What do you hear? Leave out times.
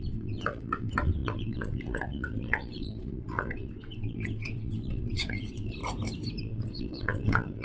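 A flock of birds chirping and calling, many short chirps overlapping throughout, over a low steady hum.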